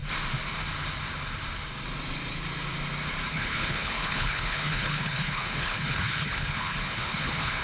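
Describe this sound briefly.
Adventure motorcycle engine running along a gravel trail, picked up on the bike's own camera, its revs slowly rising and falling under a steady hiss of wind and tyres.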